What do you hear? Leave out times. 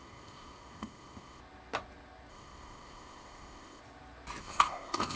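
Clatter from handling a soldering iron and its cable at a workbench.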